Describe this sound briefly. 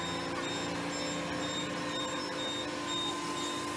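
Bored piling rig running steadily.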